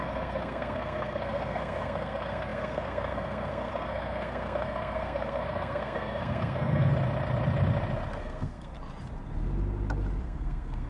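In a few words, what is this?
car engine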